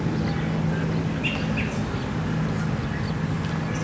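Outdoor ambience with a steady low hum throughout. Two short bird chirps come about one and a half seconds in.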